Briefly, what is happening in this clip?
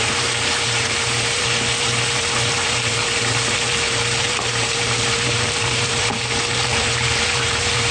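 Milkfish pieces frying in hot oil in a wok: a steady sizzle.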